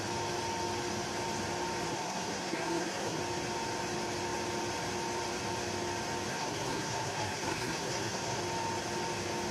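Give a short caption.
Kaeser SM11 10 HP rotary screw air compressor running steadily.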